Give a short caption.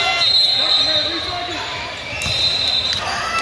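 Basketball being dribbled on a hardwood gym floor, with sneakers squeaking and players and spectators calling out throughout, all echoing in a large gym.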